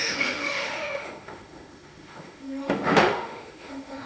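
Battery-powered toy ride-on police motorbike running, its sound fading out over the first second or so. Near three seconds comes one short, loud burst of noise, with faint children's voices in the room.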